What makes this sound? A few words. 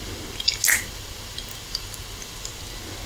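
kiss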